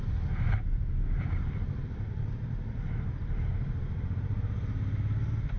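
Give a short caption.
Motorcycle engine running under way, with steady wind and road noise on the mounted camera's microphone.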